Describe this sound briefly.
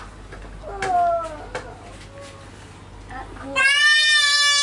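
A young child's voice.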